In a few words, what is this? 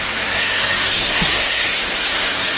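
angle grinder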